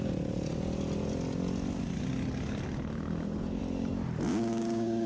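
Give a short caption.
Motorcycle engine heard from on board, revving hard under acceleration: the pitch climbs through each gear and drops back at every shift, several times over.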